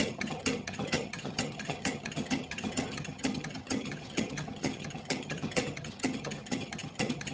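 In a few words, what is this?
bat rolling machine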